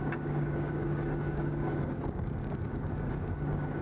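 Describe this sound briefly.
Cabin noise of a Boeing 737-800 taxiing, heard from a window seat: its CFM56-7B jet engines run at low taxi power with a steady drone and a constant high whine, over a low rumble.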